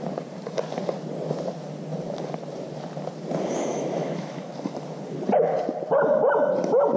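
A dog barking and whining in a run of sharp yips, starting about three-quarters of the way in. Before it there is a rustling hiss with scattered clicks.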